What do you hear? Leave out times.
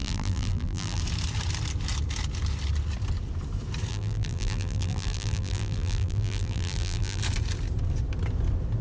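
Steady low road rumble inside a moving car's cabin.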